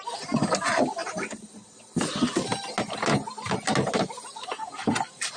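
Handling noise: a run of irregular knocks and clunks, with the loudest knock near the end.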